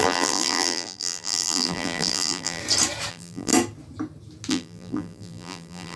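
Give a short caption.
Chain-hung grip handle and a loading pin stacked with weight plates being lifted and set down: chain links jangling and plates clanking.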